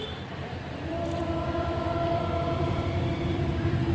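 Students' voices in unison holding one long, steady note, beginning about a second in, as a prayer begins.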